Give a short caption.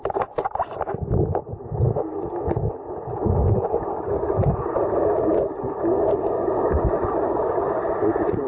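Muffled underwater sound picked up by a submerged camera: a steady rushing noise of water.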